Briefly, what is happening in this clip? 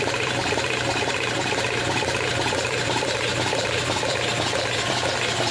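Big block Chevrolet 496 stroker engine being turned over steadily by a Simtester, running without firing, with oil spraying from the lifter oil squirters and splashing through the valley as it circulates to the hydraulic roller lifters. A steady mechanical whir with a hum under the wet hiss of the oil.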